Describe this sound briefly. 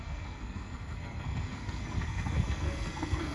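Electric passenger train approaching and running alongside the platform.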